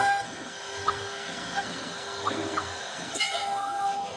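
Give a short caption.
CNC router spindle running at 24,000 rpm with a steady whine while a 6 mm conical V-bit engraves lettering into acrylic at a 3000 mm/min feed.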